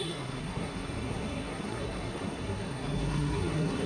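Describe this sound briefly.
Steady background noise.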